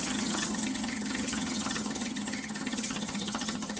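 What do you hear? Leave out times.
Hand-spun prize wheel whirling, its pointer clicking rapidly against the pegs.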